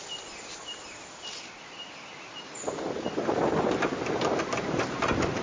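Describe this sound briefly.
Outdoor ambience.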